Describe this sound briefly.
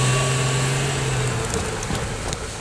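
Double-stack intermodal freight train rumbling over the crossing.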